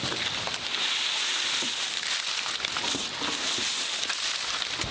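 Steady rain falling, with a push broom sweeping wet leaves across wooden porch boards and a few light knocks.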